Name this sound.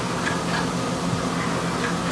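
clicks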